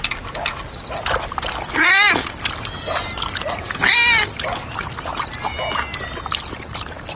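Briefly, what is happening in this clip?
Several cats meowing.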